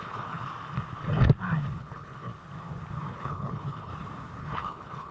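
Rumbling handling noise on a close, moving camera microphone while a small snapper is brought in over the rocks, with one sharp knock about a second in.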